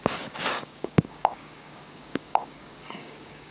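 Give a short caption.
About a dozen sharp, irregularly spaced taps and clicks, with a few short soft swishes between them: fingertip taps and swipes on a smartphone's touchscreen, picked up close by the phone's own microphone.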